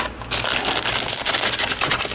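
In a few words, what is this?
box cutter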